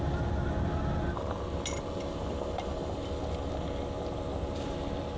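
Stovetop moka pot gurgling and sputtering as the coffee comes up, over a steady low rumble of gusting wind, with a couple of light clinks around two seconds in.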